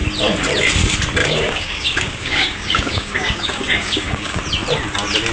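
Birds chirping: a steady run of short, falling chirps, a few a second, over faint irregular low farmyard noises.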